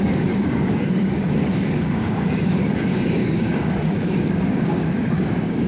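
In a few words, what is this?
freight train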